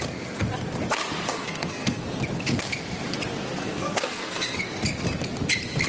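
Badminton rally: rackets strike the shuttlecock with sharp cracks several times, and shoes give short squeaks on the court mat. A steady background murmur of the hall runs underneath.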